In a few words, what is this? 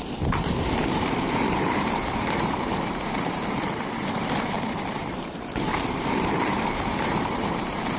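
roller skates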